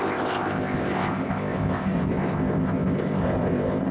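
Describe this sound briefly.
McDonnell Douglas CF-18 Hornet's twin turbofan engines at takeoff thrust as the jet lifts off and climbs away.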